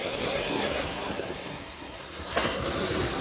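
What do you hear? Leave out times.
Small surf washing up the sand at the shoreline.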